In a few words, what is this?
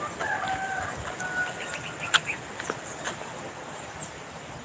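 rooster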